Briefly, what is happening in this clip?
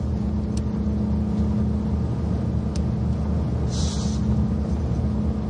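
JR Hokkaido 183 series diesel railcar's engines and running gear rumbling, heard inside the passenger cabin as the train gets under way.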